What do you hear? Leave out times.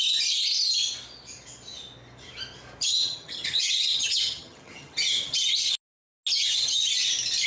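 African lovebirds chirping.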